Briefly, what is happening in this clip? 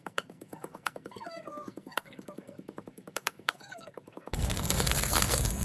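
A stone knocking on balsam petals and leaves in an aluminium bowl.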